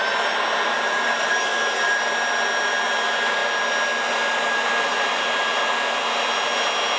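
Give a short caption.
Electric air blower switched on.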